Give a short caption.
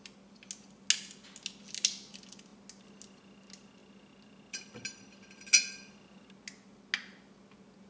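Scattered clicks and clinks of metal pliers and glassware as a dried corn cob is handled: a dozen or so sharp knocks.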